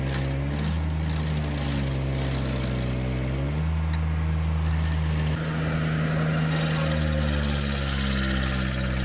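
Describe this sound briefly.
Engine of a Baumalight mini skid steer running hard to drive its hydraulic S16 stump grinder, whose toothed wheel chews into a tree stump. The engine's pitch sags and recovers several times as the wheel bites into the wood.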